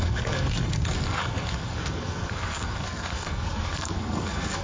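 Camera handling noise: many scattered clicks and rustles over a low rumble, a little louder in the first second.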